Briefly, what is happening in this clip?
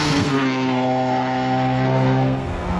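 Racing car engines at full throttle on a hill climb.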